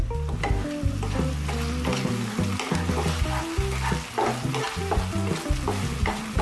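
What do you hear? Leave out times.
Ground onion, ginger and garlic paste sizzling in hot oil in a non-stick pan while a wooden spatula stirs and scrapes it, with frequent clicks of the spatula on the pan.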